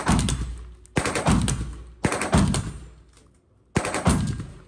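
AR-15-style rifle fired in four quick strings of several rapid shots each, about a second or more apart, each string ringing out with echo from the indoor range.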